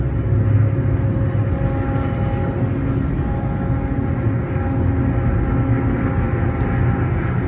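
MARC multilevel commuter train pulling away from the station, a steady low rumble with several held humming tones over it.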